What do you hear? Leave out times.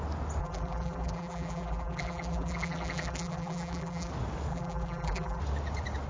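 Small songbirds calling: several quick runs of four or five short notes, and scattered high, thin notes.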